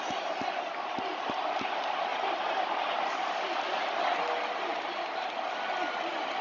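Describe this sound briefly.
Large stadium crowd cheering and shouting, a dense steady roar.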